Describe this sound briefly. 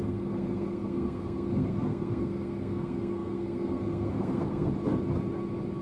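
Interior running noise of a 103 series electric train: a steady rumble from the wheels and running gear with several level, unchanging tones, as at a constant speed.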